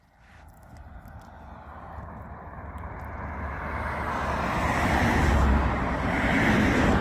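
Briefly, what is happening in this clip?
A vehicle driving past on the road.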